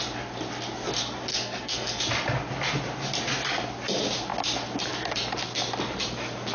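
An elkhound's claws clicking and tapping on a hardwood floor as it moves about, with one louder knock about four seconds in.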